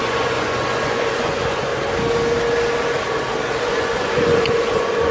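Hybrid electric boat's drive running under way: a steady hum on one main tone with fainter higher tones, over a constant rush of noise from the hull and water. A brief high tick comes near the end.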